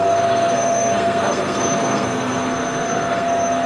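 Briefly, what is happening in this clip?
Vacuum cleaner running steadily: a continuous motor and airflow hum with a thin high whine over it, and a few faint brief crackles.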